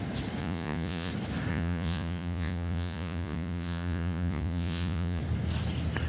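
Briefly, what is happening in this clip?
Steady high drone of insects, crickets by the sound of it, over a low steady rumble, with a few faint sharp ticks scattered through.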